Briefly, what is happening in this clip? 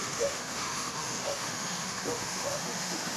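Battery-powered Trackmaster toy trains running on plastic track: a steady whir of the small motors and gears along with wheel noise on the rails.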